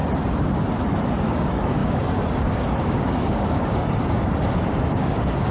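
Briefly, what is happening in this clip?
Violent storm wind, a loud, steady low rushing that buffets the microphone.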